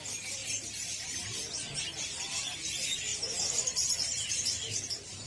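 Many caged songbirds chirping and calling over one another in a continuous high-pitched chatter.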